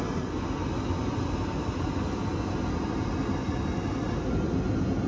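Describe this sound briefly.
Steady low drone of an airliner cabin in cruise, an Airbus A330-200's airflow and engine noise. It is even throughout.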